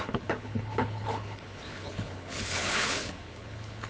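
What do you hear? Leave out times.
Handling noises from a large glass jar with a plastic screw lid: scattered clicks and knocks.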